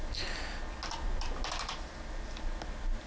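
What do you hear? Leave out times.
Typing on a computer keyboard: several short runs of quick keystrokes with pauses between them, over a steady low hum.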